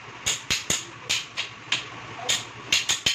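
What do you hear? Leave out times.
Ratchet wrench clicking in short bursts of two to four sharp clicks, over and over, as the crankshaft main bearing cap bolts are run down on an engine block. A faint steady hum lies underneath.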